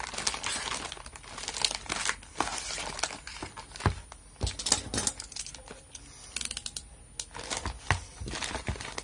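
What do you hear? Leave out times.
A white plastic mailer bag crinkling and rustling as it is handled, slit open and emptied.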